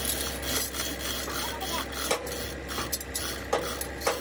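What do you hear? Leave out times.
Hand-chain hoist being worked on a heavy dozer final drive part.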